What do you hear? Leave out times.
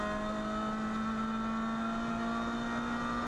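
Peugeot 106 rally car's four-cylinder engine at full pace on a special stage, heard from inside the cabin.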